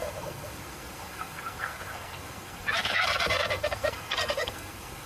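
Wild turkey tom gobbling once about two and a half seconds in, a loud rapid rattling call lasting under two seconds.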